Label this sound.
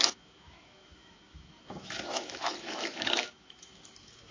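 spoon stirring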